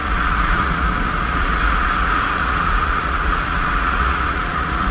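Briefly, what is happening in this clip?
Two-stroke 50 cc motorbike engine running steadily under way, its pitch swelling and easing a little as the throttle changes, with wind rumbling on the helmet camera.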